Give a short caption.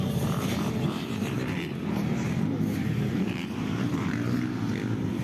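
Motocross dirt bikes racing past, engines revving up and down.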